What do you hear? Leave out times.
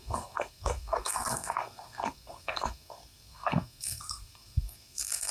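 Close-miked chewing of a cream-filled kouign-amann pastry (amann chou), with many small wet mouth clicks and crunching of the caramelised pastry crust.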